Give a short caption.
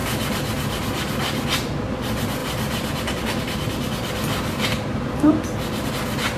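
A nail buffer block rubbing in short strokes over dip-powder nails, a faint scratchy rubbing as the dipped coat is smoothed down.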